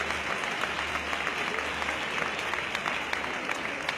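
Audience applauding steadily: many hands clapping at once in a dense, continuous patter.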